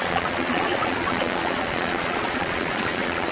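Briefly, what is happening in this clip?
Flowing stream water: a steady, even rushing with no breaks, with a thin steady high hiss above it.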